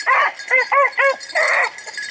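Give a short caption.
A pack of rabbit hounds barking and baying, several dogs at once in quick overlapping barks, working rabbit scent in the brush. A faint steady high tone runs beneath the barking.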